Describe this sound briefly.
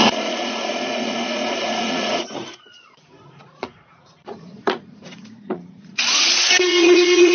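A cordless drill bores into wood in several runs with short breaks.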